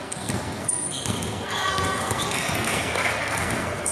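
Basketball game on a hardwood court: sneakers squeaking in short chirps as players run and cut, a basketball bouncing, and voices calling out.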